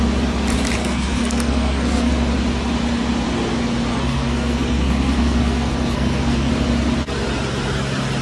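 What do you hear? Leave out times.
Steady low electrical hum over a constant hiss, from a running appliance or fan in the room.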